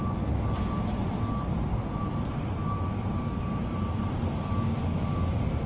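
Steady low rumbling background noise, with a faint high beep repeating at an even pace.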